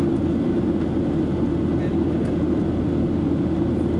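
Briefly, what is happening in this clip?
Steady cabin noise of a Boeing 737-800 in flight: the drone of its CFM56-7B jet engines and the rush of air over the fuselage, heaviest in the low range below about 400 Hz.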